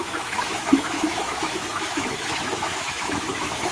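Shallow stream trickling and babbling over stones, with one brief sharp knock about a second in.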